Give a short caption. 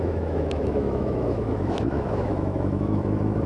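Suzuki GSX750F's inline-four engine running at low revs as the motorcycle rolls slowly.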